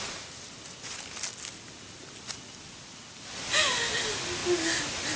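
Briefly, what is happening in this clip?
A woman's breathy moans and gasps.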